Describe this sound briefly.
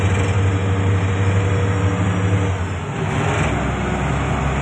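Komatsu HD465-7 haul truck's six-cylinder diesel engine running steadily at around 1,400 rpm as the truck rolls slowly in low speed, heard from inside the cab.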